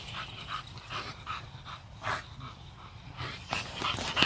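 American bully dogs panting hard while playing, a quick string of breaths that grows louder near the end.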